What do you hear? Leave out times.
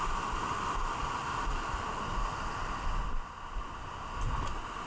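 Rocky mountain stream rushing over boulders in small rapids, a steady hiss of white water, with wind buffeting the microphone in low bumps.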